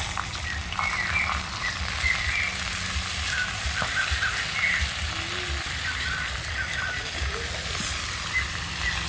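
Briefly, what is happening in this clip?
Small birds chirping repeatedly in forest ambience, over a steady low rumble.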